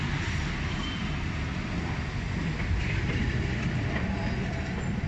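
A train running at the station: a steady low rumble with a wash of noise over it, holding even throughout.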